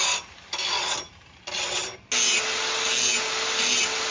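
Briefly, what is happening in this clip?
Electric angle grinder with an abrasive disc grinding the steel of an axe head: a steady motor whine under a harsh grinding hiss.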